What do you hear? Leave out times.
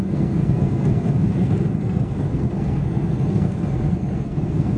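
Boeing 747-400 cabin noise during the climb after takeoff: the steady, deep roar of its four turbofan engines and the airflow, heard from inside the cabin over the wing with the flaps still extended.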